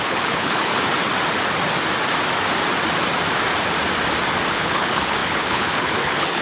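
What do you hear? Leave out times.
Shallow mountain stream rushing over smooth bedrock slabs and small cascades: a steady, even rush of water.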